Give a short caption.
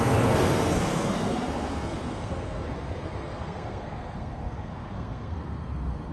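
Boeing 737 MAX 8 with CFM LEAP-1B turbofans passing low overhead.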